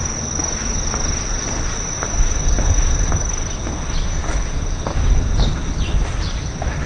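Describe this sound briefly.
Insects trilling steadily at one high pitch.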